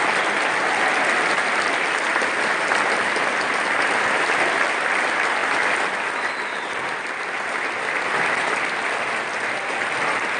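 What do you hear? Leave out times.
Large theatre audience applauding steadily in a standing ovation.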